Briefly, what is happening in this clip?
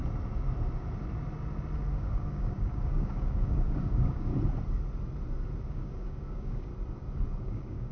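Car engine running, heard from inside the cabin, as the car moves off and drives along a dirt road.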